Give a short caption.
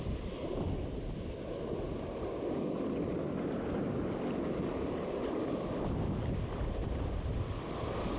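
Ocean surf washing onto a beach, with wind buffeting the microphone.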